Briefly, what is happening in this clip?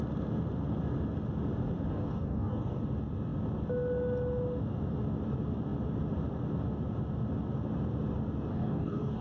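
Airbus A319 jet engines at take-off thrust, heard from inside the cabin over the wing: a loud, steady rumble through the take-off and initial climb.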